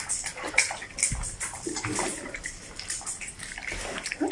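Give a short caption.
A litter of small puppies moving about on a hard tiled floor: scattered claw clicks and scuffling.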